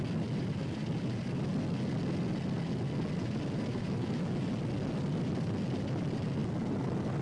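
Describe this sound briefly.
Steady, unbroken drone of an aircraft's engine and airscrew, heard from aboard the aircraft, with a faint steady whine over it.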